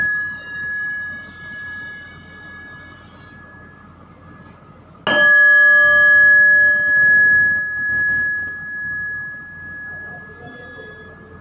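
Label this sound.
bell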